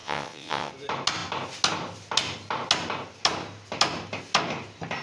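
Butcher's cleaver chopping mutton into chunks on a round wooden block: a steady run of sharp chops, about two a second.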